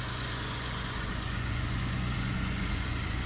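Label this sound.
engine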